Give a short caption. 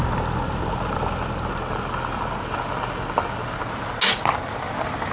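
Crossbow fired from a shooting rest.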